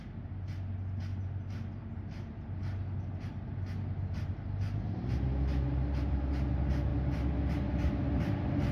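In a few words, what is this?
rail vehicle engine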